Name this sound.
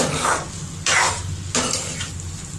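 spoon stirring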